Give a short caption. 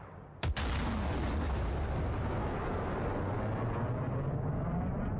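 Fighter jet flyby: faint wind-like noise.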